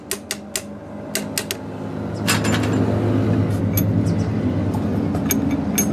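Sharp metallic clinks and taps as the bearing cap and threaded adjuster ring of a truck differential carrier are handled by hand: about seven quick clicks in the first two seconds, then a few more scattered ones. From about two and a half seconds in, a steady low hum comes up underneath.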